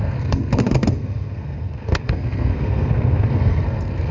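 Aerial fireworks shells bursting: a continuous low booming rumble with a quick cluster of sharp bangs about half a second to a second in and a couple more around two seconds in.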